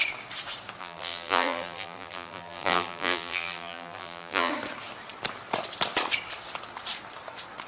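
Tennis point in play on a hard court: sharp racket hits and ball bounces, a second or so apart, with sneakers squeaking on the court surface.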